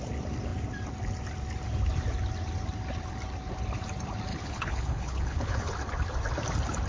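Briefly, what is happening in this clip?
Wind buffeting the microphone in gusts over the sound of small waves lapping.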